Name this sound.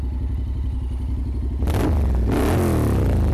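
motorcycle exhaust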